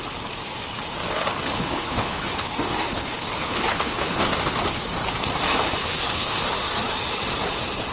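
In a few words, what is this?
food sizzling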